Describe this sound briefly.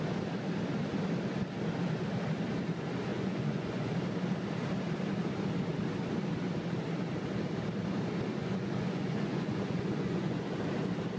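Cabin noise of a Bell LongRanger helicopter in flight: a loud, steady drone from the rotor and turbine engine that holds even and unbroken throughout, heaviest in its low hum.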